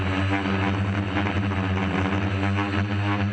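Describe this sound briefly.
DJI F450 quadcopter's four brushless motors and propellers buzzing steadily, heard close up from a camera on the drone's own frame. The pitch wavers slightly as the motors adjust their speed in flight.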